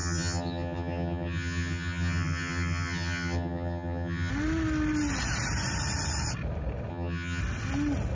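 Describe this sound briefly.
Small electric motors of a Huina 1593 RC excavator whining in a string of short bursts as the boom, arm and bucket move while digging. Each whine rises, holds and drops away, over a steady low rumble.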